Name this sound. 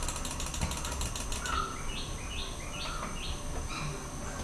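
mouse wheel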